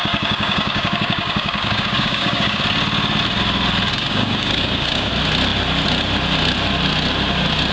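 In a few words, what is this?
small engine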